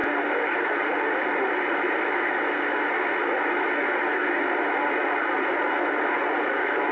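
Bearcat 980 CB radio on AM channel 28 (27.285 MHz) hissing steady static through its speaker, an even rush of band noise with faint tones buried in it.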